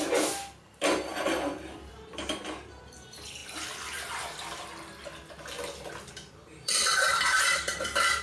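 Wet stovetop being wiped and scrubbed with a cloth, with scattered clinks of metal pots and utensils. About seven seconds in, louder, rapid scrubbing and clattering begins.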